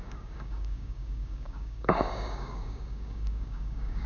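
A man breathing out audibly, a single short sigh about two seconds in, over a steady low hum, with a few faint ticks.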